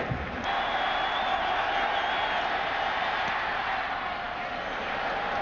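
Steady noise of a large stadium crowd, heard through the television broadcast.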